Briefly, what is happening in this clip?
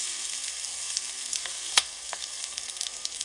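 Diced onions sizzling in olive oil in a nonstick frying pan.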